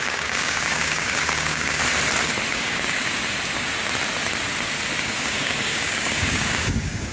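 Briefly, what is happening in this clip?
Heavy rain falling steadily, a dense even hiss of drops.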